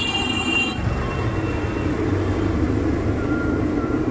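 Street ambience with a steady low rumble of traffic. A high-pitched ringing tone stops abruptly about a second in.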